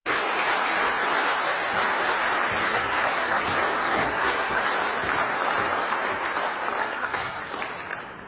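Large audience applauding steadily, the clapping fading away near the end.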